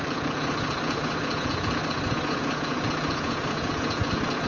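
A vehicle engine idling steadily, with an even hiss behind it.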